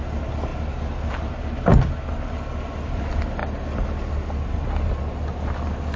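A vehicle door shut with a single solid thump about one and a half seconds in, over a low steady rumble.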